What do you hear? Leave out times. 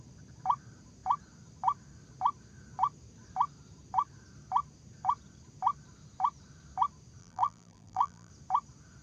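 White-breasted waterhen call.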